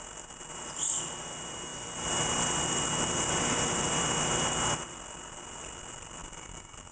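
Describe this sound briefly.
A machining center's multi-axis head drilling dowel holes in hard steel with a through-coolant drill, run at half speed and feed. It gives a loud, steady hiss of cutting and coolant spray over a thin high whine.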